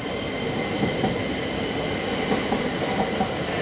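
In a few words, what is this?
electric train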